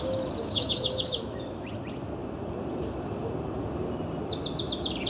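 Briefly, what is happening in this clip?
House wren singing.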